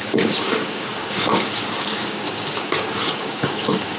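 Hands handling and opening a tape-sealed cardboard parcel box: a few short, separate taps and scrapes on the cardboard and packing tape, the loudest about one and a half seconds in.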